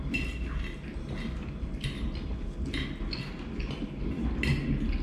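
Metal fork clinking and scraping against a ceramic dinner plate while eating, a short clink every second or so, over soft chewing.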